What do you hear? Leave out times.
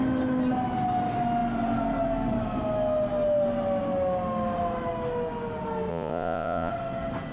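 Toyo Denki GTO-VVVF inverter and traction motors of a JR East E127-series electric train (KuMoHa E127-13) whining, heard from inside the car near the floor. The whine falls steadily in pitch as the train slows, typical of electric braking on the approach to a station.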